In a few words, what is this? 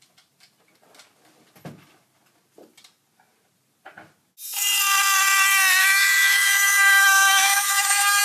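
power saw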